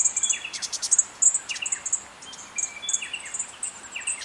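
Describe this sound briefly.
Several species of Australian birds calling together: short repeated notes in quick runs of three or four, and sharp high chirps that fall in pitch, over a steady background hiss.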